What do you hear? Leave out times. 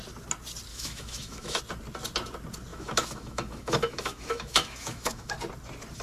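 Scattered knocks, clicks and rubs of a new AC condenser and its mounts being handled, lined up and pushed down against the radiator.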